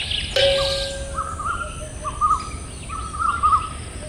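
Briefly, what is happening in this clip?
Small birds chirping and twittering continuously in many short rapid calls, over a steady high hiss.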